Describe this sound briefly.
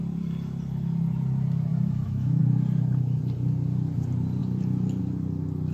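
Low, steady mechanical drone, like an engine running.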